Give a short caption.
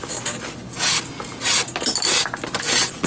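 Leather lace being drawn through the lacing holes of a Mizuno baseball glove's trap-eze web, leather rubbing on leather.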